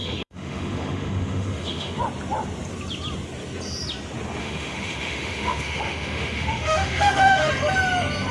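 A rooster crows once, about seven seconds in, over a steady low wind rumble on the microphone, with a few short bird chirps earlier.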